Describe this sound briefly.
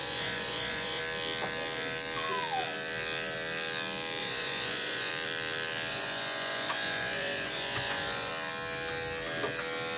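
Corded electric dog clipper with a #10 blade running in a steady hum as it shaves a dog's curly coat short.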